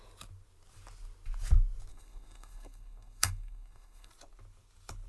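Tarot cards being handled on a table: scattered light clicks and rustles, a soft low thump a little under two seconds in, and a sharp tick about halfway through.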